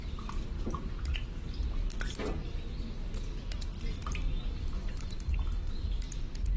garden, Chishakuin temple, Kyoto - rain drops onto stones and rainwater
gardens sonority
veranda, wooden flour, steps
1 November 2014, 11:01